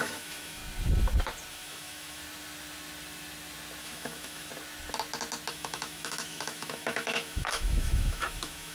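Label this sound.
nail gun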